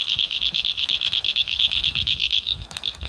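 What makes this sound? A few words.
frog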